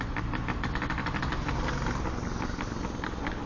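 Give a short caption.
Yamaha RX100's two-stroke single-cylinder engine running under way, with a rapid, irregular crackle over the engine note.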